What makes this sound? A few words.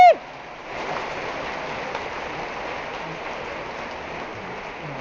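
applause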